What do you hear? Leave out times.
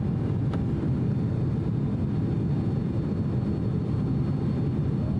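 Steady cabin noise inside a Boeing 767-300 airliner on final approach: an even low rush of airflow and engines, with faint high whine tones coming and going.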